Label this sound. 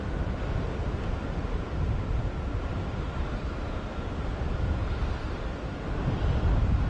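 wind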